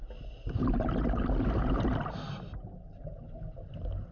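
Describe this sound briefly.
Scuba diver breathing through a regulator underwater: hissing inhalations alternate with louder gurgling rushes of exhaled bubbles, several breaths over a steady low rumble of water.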